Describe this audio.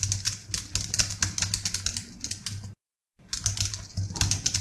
dh keyboard collection
I spammed buttons on my keyboard in front of my microphone, I don't type that fast 😛
typing, laptop, keys, type, keyboard